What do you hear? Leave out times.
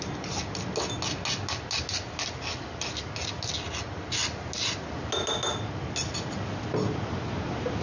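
A metal spatula scraping and tapping inside a mortar as crushed walnuts are scooped out into a glass beaker, giving irregular scrapes, clicks and clinks.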